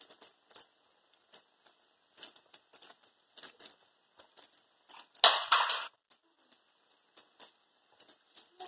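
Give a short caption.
Battered bacon strips deep-frying in a pan of hot oil: irregular crackling and popping throughout.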